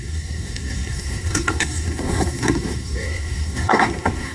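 Steel parts of a Ford 8F35 automatic transmission clinking and knocking as the sun shell and its thrust bearing are worked off the shaft and lifted out of the case. A few light clinks come in the middle, then a louder clatter near the end.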